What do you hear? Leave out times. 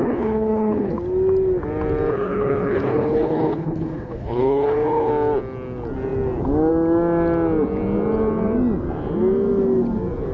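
A herd of beef cattle, cows and calves, being driven along a road, many animals mooing over one another at different pitches, call after call with hardly a break.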